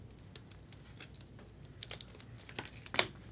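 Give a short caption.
Foil trading-card pack wrapper crinkling and tearing as a pack is opened, with cards being handled.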